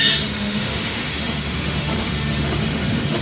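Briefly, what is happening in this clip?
Steady engine and tyre noise of a car driving on a wet road, heard from inside the cabin.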